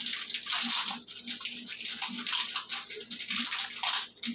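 Plastic bag crinkling and rustling faintly in quick, irregular bursts as crackers are handled in it.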